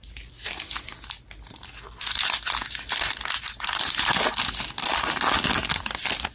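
A baseball card pack's wrapper being torn open and crinkled by hand, in a run of crackling tears, loudest through the middle.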